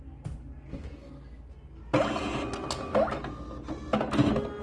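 Smart31 PVC ID card printer starting a print job about two seconds in: motors suddenly start whirring, with repeated clicks and knocks as it takes in a blank card.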